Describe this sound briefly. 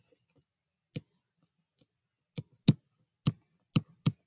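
Sharp, irregularly spaced clicks of a stylus tip tapping a touchscreen as words are handwritten, about a dozen and a half in all.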